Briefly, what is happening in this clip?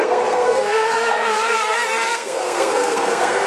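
Several autocross racing buggies running on a dirt track, their engines revving up and down through the gears in a continuous overlapping sound.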